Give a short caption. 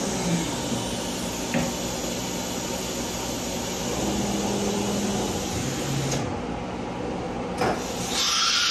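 CNC router running, its spindle giving a steady motor tone over a constant rush of machine noise.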